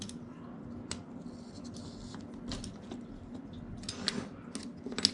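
Small clicks and taps of plastic and metal R/C buggy suspension parts being handled, as a steel hinge pin is pushed through a plastic suspension arm and the driveshaft is fitted into the outdrive. The clicks come loosest at first and cluster about four and five seconds in, over a faint steady low hum.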